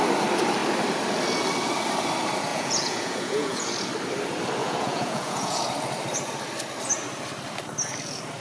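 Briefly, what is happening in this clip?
Short, high-pitched bird chirps over a steady rushing background noise.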